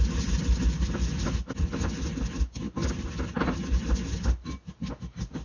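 Wooden pestle grinding sesame seeds in a ridged ceramic suribachi mortar: a continuous gritty rubbing and crunching as the seeds are crushed against the grooves, turning choppier near the end.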